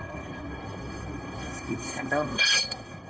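A sharp metallic clink with a brief bright ring, about two-thirds of the way in, from steel tools or lug nuts while a car wheel is being changed. Low voices and steady background noise run under it.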